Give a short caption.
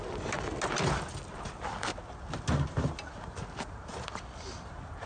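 Clanks, knocks and metal rattling from a SnowDog tracked power unit being slid out of an SUV's cargo area and tipped down to the ground.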